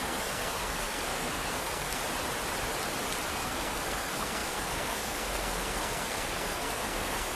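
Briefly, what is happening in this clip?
Steady rain falling, an even hiss that holds the same level throughout with no single drops or gusts standing out.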